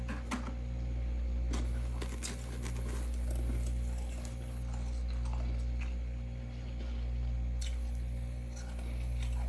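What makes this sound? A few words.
freezer frost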